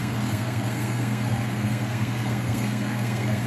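Bacon sizzling and crackling in a skillet on high heat, over the steady hum of a kitchen fan.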